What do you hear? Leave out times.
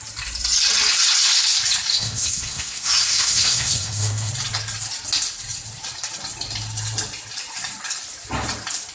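Hot vegetable oil sizzling and crackling in a nonstick frying pan as pakoras of cabbage and red-lentil batter fry.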